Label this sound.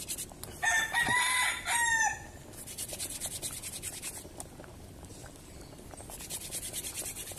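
rooster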